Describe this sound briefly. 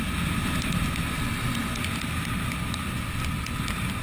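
Motorcycle riding on a wet road in the rain, heard from a camera mounted on the bike: a steady low rumble of wind and running gear, with scattered sharp ticks throughout.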